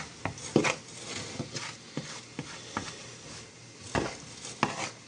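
A cooking utensil knocking and scraping against a frying pan as eggs are stirred, in irregular clicks about once or twice a second.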